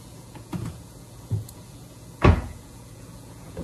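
A wooden kitchen cabinet door being opened and shut, heard as a few dull knocks, the loudest about two and a half seconds in.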